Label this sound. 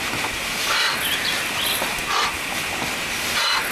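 mace swing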